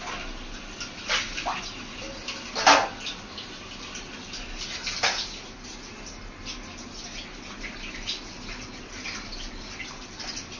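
Running water with splashing, and three sharper splashes or clatters about one, two and a half and five seconds in, the middle one the loudest.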